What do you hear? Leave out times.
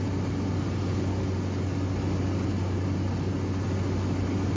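Steady engine and propeller drone of a small propeller plane, heard from inside the cabin: a loud, constant low hum over airy noise, its pitch unchanging.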